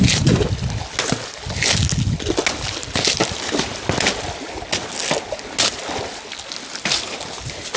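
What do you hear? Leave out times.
A machete chopping a banana plant's stem into pieces.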